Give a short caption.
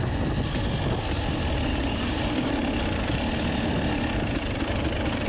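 KTM 250 TPI single-cylinder two-stroke enduro motorcycle engine running under way, its pitch rising and falling repeatedly with the throttle.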